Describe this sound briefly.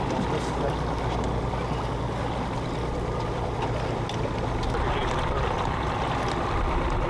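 A boat engine running steadily at low revs, with wash and wind noise over it and a few faint clicks.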